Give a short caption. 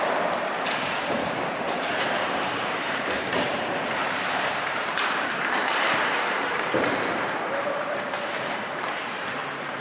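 Ice hockey play in an indoor rink: skates scraping the ice, with sharp clacks and thuds of sticks, puck and boards scattered throughout. Players' and onlookers' voices call out several times over it.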